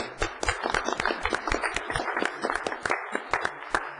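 A small group applauding, the individual hand claps distinct.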